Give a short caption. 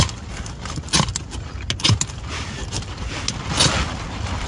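A ferro rod (fire steel) struck again and again with a knife to throw sparks onto tinder: a couple of dozen sharp, short scrapes at uneven intervals.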